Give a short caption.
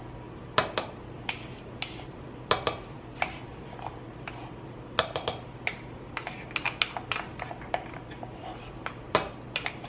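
Spoon clinking and scraping against a milk frother's jug while scooping milk froth out of it.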